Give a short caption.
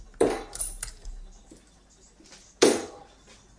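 Steel-tip darts being pulled from a bristle dartboard and clinking together in the hand.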